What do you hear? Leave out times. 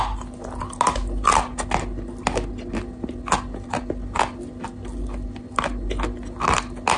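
Close-up crunching and chewing of a block of chalk: many sharp, irregular bites and crunches, with chewing between them over a faint steady hum.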